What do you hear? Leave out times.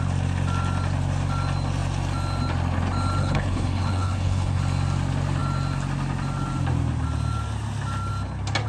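John Deere 26G mini excavator's diesel engine running steadily, with a few sharp clunks now and then.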